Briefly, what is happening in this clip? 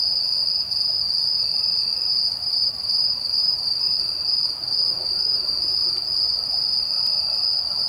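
Crickets chirping in a faint, steady high-pitched trill.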